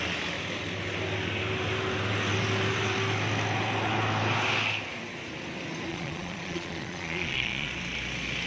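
A tractor engine running steadily; it drops in level and its pitch changes about five seconds in.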